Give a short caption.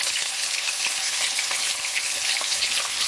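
Chopped red onions frying in hot oil in a pot.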